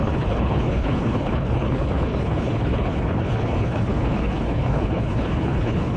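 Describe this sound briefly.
Series N700 Shinkansen running, heard from inside the passenger cabin: a loud, steady low rumble with a noisy hiss above it, unchanging throughout.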